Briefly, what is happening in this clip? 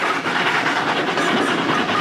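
Train heard from a carriage window as Hunslet 0-6-0 saddle-tank steam locomotive "Jessie" works hard up a steep bank, its exhaust mixed with the carriages' wheels running over the rails.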